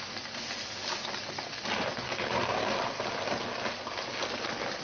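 Diced potatoes, oyster mushrooms, onion, garlic and asparagus sizzling and crackling in hot oil in a frying pan. The sizzle swells louder for about a second, around two seconds in.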